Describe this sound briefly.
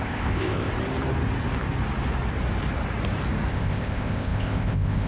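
Steady road traffic on a city street: a continuous low rumble of passing vehicles with a haze of street noise.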